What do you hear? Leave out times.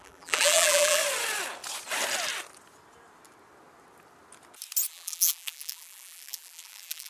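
Cordless DeWalt driver with a T20 Torx bit spinning out tail-light screws.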